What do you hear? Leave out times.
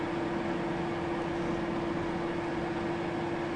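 Steady mechanical hum of a truck idling, heard from inside the cab, with one even pitched tone that holds unchanged throughout.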